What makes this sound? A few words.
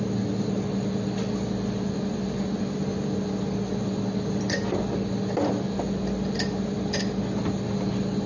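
jar clasp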